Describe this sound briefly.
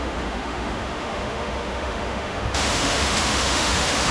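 Steady rush of flowing water.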